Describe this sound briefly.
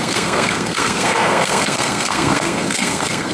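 Footsteps wading through shallow muddy water.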